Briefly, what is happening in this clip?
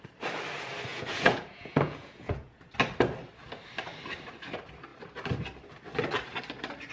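Cardboard graphics-card box being handled: scraping and rustling as the printed outer sleeve slides off the plain inner box, with irregular knocks and bumps.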